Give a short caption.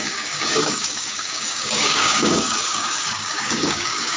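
A spatula stirring chicken feet through a wok of boiling chili spice sauce: irregular scrapes and knocks of the spatula against the pan over the wet bubbling and sloshing of the sauce.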